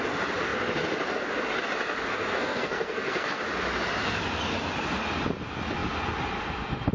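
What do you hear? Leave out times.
EMD DM30AC dual-mode locomotive hauling Kawasaki C-3 bilevel coaches, passing at speed.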